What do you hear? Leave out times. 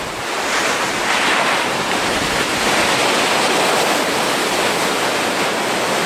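Ocean shorebreak.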